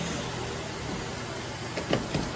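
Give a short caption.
Claw machine in operation: a steady machine hum with scattered clicks and knocks as the metal claw moves and knocks against the boxed prizes.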